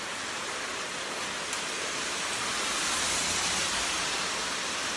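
Handheld butane blow torch burning with a steady hiss as it singes leftover hairs off boiled pig's head skin.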